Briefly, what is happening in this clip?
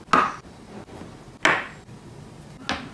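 A stainless steel mixing bowl and a mesh sieve knock and clink as they are handled and set down: several sharp clinks, one of them ringing briefly like struck metal.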